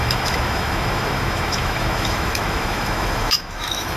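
Steady outdoor background noise with a few light clicks of a metal spoon against a bowl. A sharper click comes near the end, and the background then drops out for a moment.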